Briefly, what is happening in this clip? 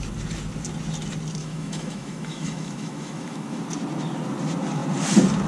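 Hands working old spark plug wires loose on a V8 engine.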